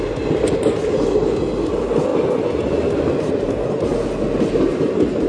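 Passenger train coaches rolling past at speed, a steady, loud rumble of wheels on rails.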